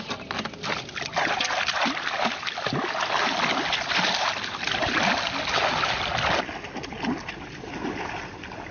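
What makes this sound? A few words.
water splashing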